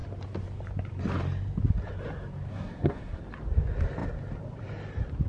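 Irregular footsteps, scuffs and a few sharp knocks of a person climbing steep steps.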